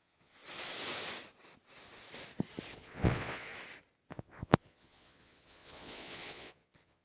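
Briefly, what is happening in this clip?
Rustling handling noise from a handheld phone being moved about, broken by a few sharp clicks and knocks.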